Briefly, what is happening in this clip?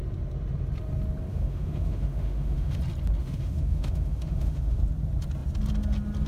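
Car driving, heard from inside the moving car.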